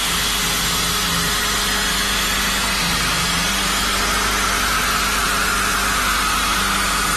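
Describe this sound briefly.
Electric drill spinning a P800 sanding disc on a backing pad against a wet plastic headlight lens: a loud, steady motor whine whose pitch slowly wavers up and down as the pad is pressed and moved across the lens.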